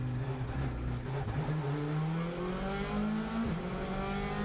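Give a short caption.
Hyundai i20 R5 rally car's 1.6-litre turbocharged four-cylinder engine heard from inside the cabin, revving up and dropping back again and again as the car is driven hard through the gears.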